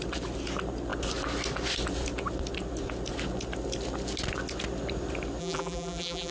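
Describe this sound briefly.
Cat eating broth-based wet food from a small plastic cup.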